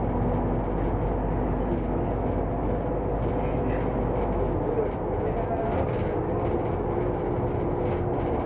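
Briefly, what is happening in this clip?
Inside a VDL Citea SLFA 180 articulated city bus: the steady drone of its engine and drivetrain, with small rattles from the cabin.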